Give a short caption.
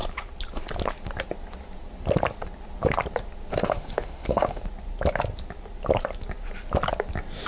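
Close-miked mouth sounds of sucking a strawberry yogurt fruit drink through a straw and chewing the fruit pieces in it: irregular wet clicks and smacks.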